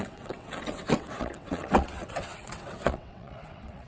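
Hands rummaging in a router's packaging: the plastic bag around the router and the packaging tray are rustled and knocked, giving an irregular run of crackles and knocks, the loudest about two seconds in and another about three seconds in.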